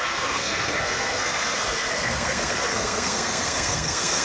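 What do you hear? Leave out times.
British Airways Airbus A380-841 on final approach.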